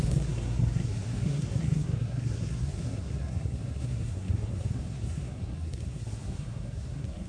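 Low steady rumble of a vehicle engine running nearby, easing off after about three seconds.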